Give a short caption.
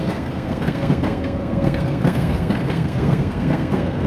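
Freight train of boxcars rolling past, steel wheels clattering steadily over jointed rail.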